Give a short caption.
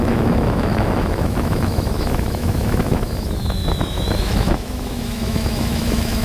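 3DR Solo quadcopter's electric motors and propellers, heard from its onboard camera.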